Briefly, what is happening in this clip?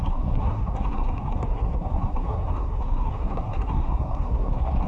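A cart rolling along a gravel and dirt lane: a steady low rumble from the wheels on the rough surface, with scattered knocks and rattles from the cart.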